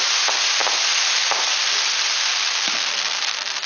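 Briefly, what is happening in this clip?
Fireworks.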